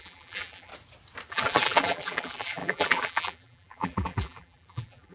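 A sheet of paper rustling as it is slid and handled on the work mat, then a few light knocks as a clear acrylic stamp block is pressed onto an ink pad.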